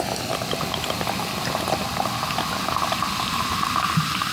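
Carbonated grapefruit sparkling water poured from a can into a glass mason jar, fizzing and crackling with many tiny pops as it fills. The pour stops just before the end.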